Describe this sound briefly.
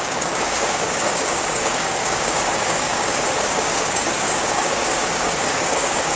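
Rain falling steadily on trees and leafy shrubs: an even, unbroken hiss with no let-up.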